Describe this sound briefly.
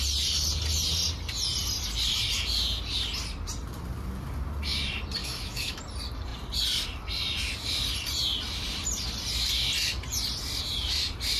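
Several garden birds chirping and singing without a break, quick high chirps overlapping one another, over a low rumble.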